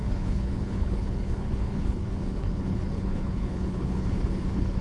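Kawasaki Ninja ZX-6R's inline-four engine running at a steady speed while the motorcycle cruises, holding one even pitch with no revving or shifting.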